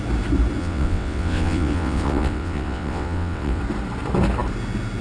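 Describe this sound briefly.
Off-road vehicle crawling over a rocky trail: a steady low engine rumble with scattered knocks of tyres and suspension on rocks.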